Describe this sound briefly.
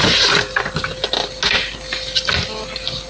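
Packaging being handled by hand: paper leaflets, a cardboard box and a clear plastic tray rustle and click, with irregular sharp clicks and knocks.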